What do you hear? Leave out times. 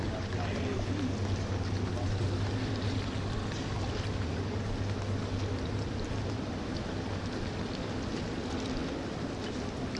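Indoor swimming pool ambience: a steady low hum under a wash of water noise.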